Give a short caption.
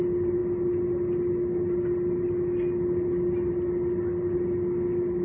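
A steady mechanical hum holding one constant tone, with a few faint ticks.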